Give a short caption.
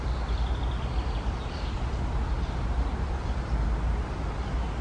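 A bird calling a few times, short scattered calls over a steady low rumble.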